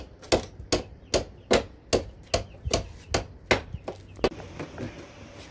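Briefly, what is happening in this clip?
Steady hammering.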